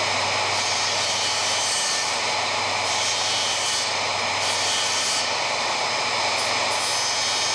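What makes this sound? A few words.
circular saw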